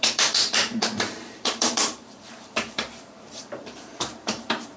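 Hands patting and slapping aftershave onto the face and neck: a quick run of sharp slaps in the first two seconds, then lighter, scattered pats.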